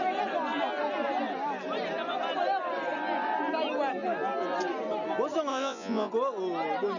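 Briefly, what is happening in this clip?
A crowd of mourners, many voices overlapping at once with no single speaker standing out.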